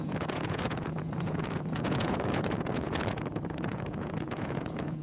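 Motorboat engine running at a steady pitch, partly masked by heavy wind buffeting on the microphone.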